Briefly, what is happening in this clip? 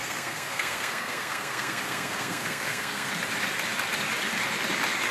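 OO scale model trains running on the layout's track: a steady whirr of small electric motors and wheels on the rails.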